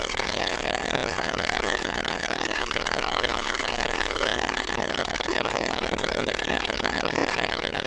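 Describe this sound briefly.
Helicopter in flight heard from inside the cabin: loud, steady engine and rotor noise.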